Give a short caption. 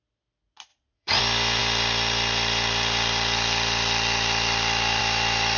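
Parkside PAK 20-Li B2 cordless compressor inflating a bicycle tyre through its hose: a faint click.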